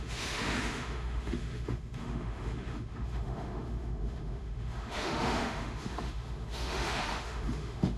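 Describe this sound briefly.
Sponges loaded with fluffy Gain and Dawn dish-soap paste squeezed in a basin of foam.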